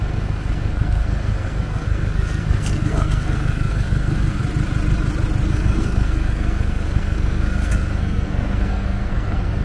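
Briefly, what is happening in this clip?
Street ambience: a steady low rumble of motor traffic, with a few brief sharp clicks.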